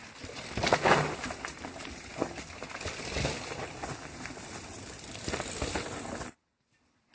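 Mountain bikes riding over rocky trail: tyres crunching and knocking on rock and loose stones, with chain and frame rattling, loudest as a rider passes close. The sound cuts off suddenly about six seconds in, and fainter trail noise follows a second later.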